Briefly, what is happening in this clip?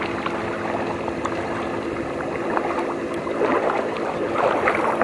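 Kayak paddles dipping and splashing in calm water.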